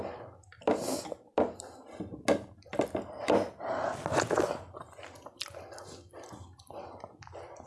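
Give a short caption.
Close-miked eating of khichuri and fried eggplant by hand: chewing and mouth sounds, with fingers working the soft rice and lentils on the plate. The sounds come and go irregularly, with short pauses between mouthfuls.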